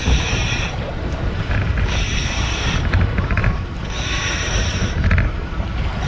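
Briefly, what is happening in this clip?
Outboard motor running under way, with wind buffeting the microphone as a steady low rumble.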